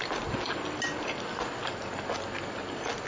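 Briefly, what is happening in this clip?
Metal spoon clinking and scraping against a ceramic plate as it scoops up stir-fried pork and vegetables: irregular light clicks.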